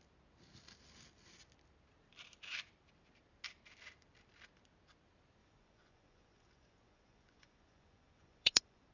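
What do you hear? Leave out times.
A brush sweeping dry, crumbly dirt across a wooden tabletop: short, faint scratchy rustles, stroke after stroke.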